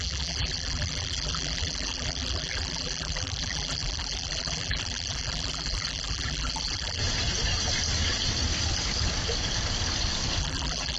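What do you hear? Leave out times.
Water from a small garden pond waterfall trickling steadily over rocks into the pond, faint and unchanging.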